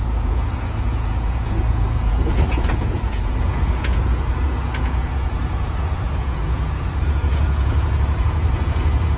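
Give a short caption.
School bus driving slowly on a gravel road, heard from inside the cab: a steady low engine and road rumble.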